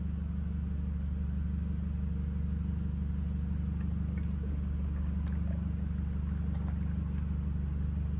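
Forklift engine idling with a steady, unchanging drone.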